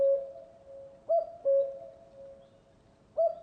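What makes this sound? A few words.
cuckoo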